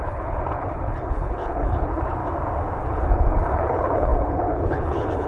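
Distant roar of a US Air Force F-15's twin turbofan jet engines after a low pass, a steady deep rumble that grows a little louder about three seconds in.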